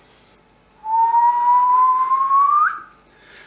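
A man whistling one long note that begins about half a second in, rises slowly in pitch and ends with a quick upward flick: an admiring whistle.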